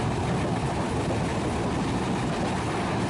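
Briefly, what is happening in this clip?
Passenger train running at speed, heard from inside one of its coaches: a steady rumble of wheels on rail with clickety-clack.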